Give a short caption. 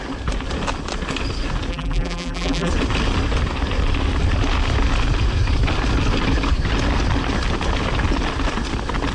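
Mountain bike riding down a rocky dirt trail: tyres rolling over dirt, leaves and rock, with frequent sharp knocks and rattles from the bike over the bumps.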